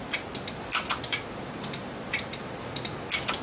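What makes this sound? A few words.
computer keyboard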